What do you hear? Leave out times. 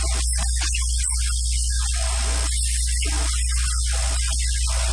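Steady low electrical mains hum with a faint high-pitched whine above it, and only faint scattered sounds over the top.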